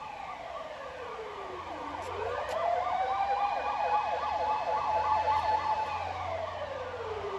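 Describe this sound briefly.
Japanese fire engine siren wailing as the truck drives past on an emergency run.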